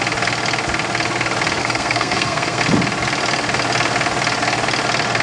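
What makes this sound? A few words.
uncapping machine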